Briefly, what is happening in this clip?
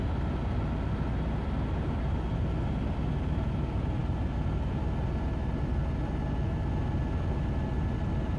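Helicopter in flight, heard from inside the cabin: a steady rotor and engine drone with faint, steady high whines above it.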